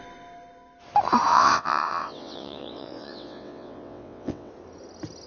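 A short breathy sigh, then faint bird chirps and a trill, with a few light clicks about three-quarters of a second apart.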